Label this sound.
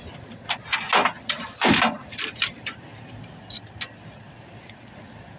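wires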